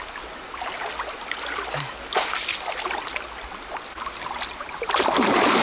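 Stream water sloshing with small splashes as hands grope through a shallow, muddy pool. About five seconds in comes a loud burst of heavy splashing as the wader lunges and scrambles, grabbing after fish in a stone fish trap.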